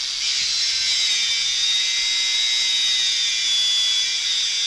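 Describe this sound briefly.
HL Premier DG 850 4-inch angle grinder with a cut-off disc cutting through a 25 mm solid steel bar: a steady high whine over a harsh grinding noise, the pitch wavering as the disc loads in the cut.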